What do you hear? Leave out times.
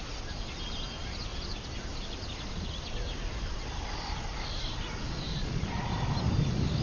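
Designed outdoor ruins ambience soundscape.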